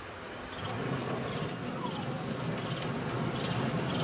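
Racks of lamb sizzling on hot grill grates with the lid open: a steady hiss with fine crackling that comes up about half a second in.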